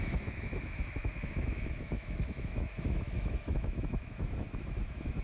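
Northern Chief, a 15-inch-gauge steam locomotive, standing at full boiler pressure with its safety valves just feathering: a steady hiss of steam over an uneven low rumble.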